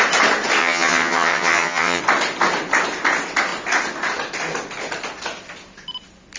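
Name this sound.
applause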